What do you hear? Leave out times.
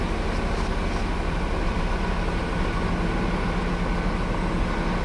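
Heavy engine running steadily with an even, unchanging hum.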